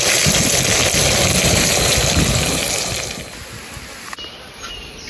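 Trout and vegetables sizzling in oil in a frying pan, an even hiss that fades away about three and a half seconds in, leaving a quiet outdoor background.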